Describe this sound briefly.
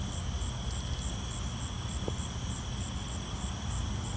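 Crickets chirping faintly: one steady high trill and a higher chirp pulsing at an even rhythm, over a low rumble.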